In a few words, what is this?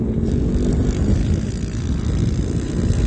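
minibike engine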